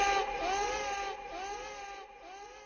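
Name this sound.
voice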